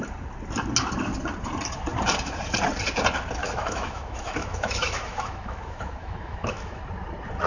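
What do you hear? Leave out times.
1980s rear-loader garbage truck's engine idling steadily, with clattering and knocks from the hopper as trash is loaded, and one loud thump late on.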